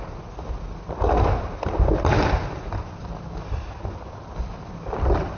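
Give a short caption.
Bodies thudding onto tatami mats as partners are thrown and take breakfalls, about a dozen irregularly spaced thuds and slaps, with a short echo in a large gym hall.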